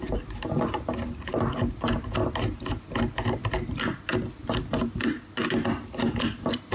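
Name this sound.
screwdriver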